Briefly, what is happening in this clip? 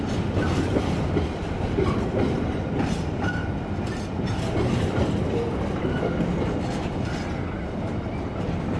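Container flat wagons of a freight train rolling past: a steady running noise of steel wheels on the rails, with a continual run of clicks as the wheelsets pass and a few faint brief squeals.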